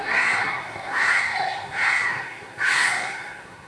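A crow cawing four times, about a second apart.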